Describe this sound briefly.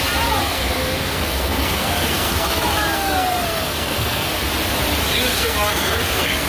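Studio Tour earthquake show effects.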